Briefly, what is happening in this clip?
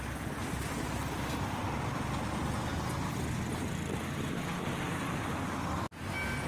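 Steady rumble of city road traffic at a railway level crossing.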